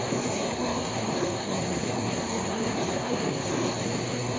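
Steady machine hum with a low drone, unchanging throughout.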